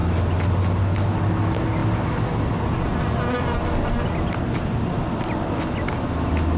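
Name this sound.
insect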